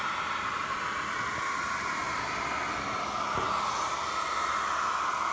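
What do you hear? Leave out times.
Handheld hair dryer running on its highest hot setting, blowing hot air over plastic window insulation film to heat-shrink it tight.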